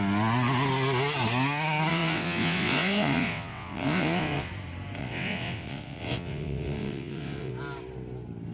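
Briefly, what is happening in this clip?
Motocross dirt bike engines revving hard, the pitch climbing and dropping again and again with throttle and gear changes.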